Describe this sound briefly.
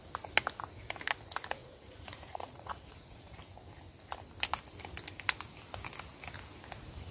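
Vervet monkeys crunching and chewing dried corn kernels.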